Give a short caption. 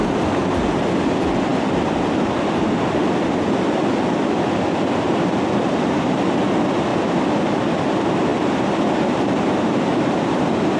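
Flood-swollen river water pouring over a low dam and spillway: a steady, unbroken rush of churning whitewater.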